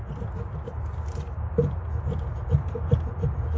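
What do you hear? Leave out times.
A small hatchet (JXE JXO mini camping hatchet) chopping into wood.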